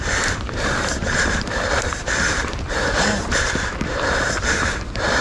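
A mountain biker breathing hard and fast, about two breaths a second, over a steady low rumble.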